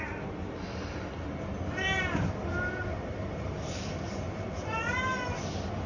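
Domestic cat giving a few quiet meows: one right at the start, one about one and a half seconds in followed by a brief short call, and another about four and a half seconds in.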